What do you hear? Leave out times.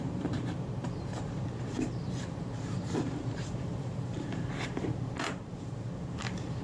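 Cotton bud scrubbing grit and old grease off an aluminium lens ring, heard as quiet scattered scratches and small clicks over a steady low hum.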